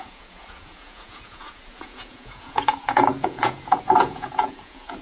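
Wheel spat being handled and fitted over a model aircraft's landing-gear wheel: after a quiet start, a cluster of light clicks, taps and scrapes lasting about two seconds, beginning around three seconds in.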